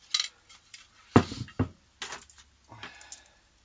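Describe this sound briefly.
Ceramic bonsai pot set down on a wooden workbench while tools and wire are handled.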